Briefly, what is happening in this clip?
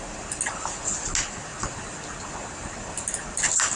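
Typing on a computer keyboard: a couple of single clicks.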